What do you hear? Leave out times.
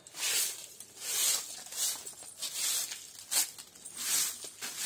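Short-handled bundle broom sweeping dry leaves across paving stones.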